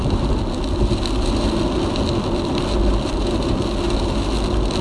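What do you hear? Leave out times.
Car driving on an expressway in typhoon weather: steady road and engine noise with wind and rain on the car.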